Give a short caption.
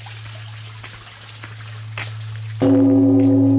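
Large bronze Korean temple bell humming low as an earlier stroke dies away, the hum slowly swelling and fading in beats.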